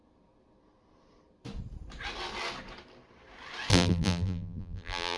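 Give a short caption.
Plastic lid mechanism of a sensor-lid trash can: scraping and clattering as the lid lifts open.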